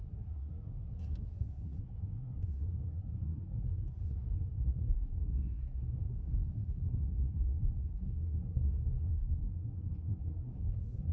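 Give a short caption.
Steady low rumble of road and engine noise inside a moving car, with a few faint brief ticks.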